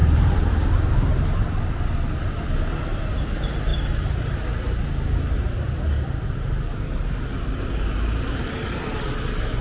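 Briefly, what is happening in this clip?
Town street traffic: cars and motorcycles running past.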